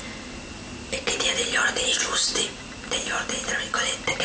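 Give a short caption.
A woman whispering in Italian, in runs of words broken by short pauses.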